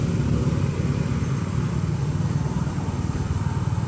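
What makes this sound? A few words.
vehicle engine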